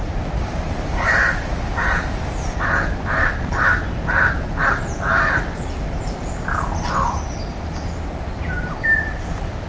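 A crow cawing over and over, about two caws a second for some four seconds, then two more caws a little later. A short, thin bird chirp comes near the end.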